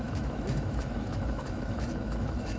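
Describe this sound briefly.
Live-steam model engines running.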